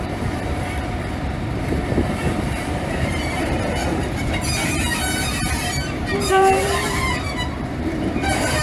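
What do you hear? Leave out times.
Class 31 diesel locomotive, English Electric V12 engine, running as it approaches slowly.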